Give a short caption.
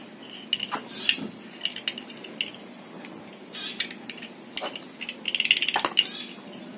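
Hands opening and handling a cardboard product box: paperboard rustling and crinkling as flaps and the card insert are pulled open, with scattered light taps and clicks as the dongle and its cable are handled.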